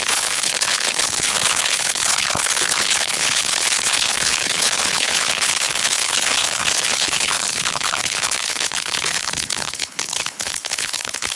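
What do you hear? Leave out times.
Black Scorpion Grand Slam multi-tube fan fountain firework spraying sparks with a loud, steady hiss full of crackling.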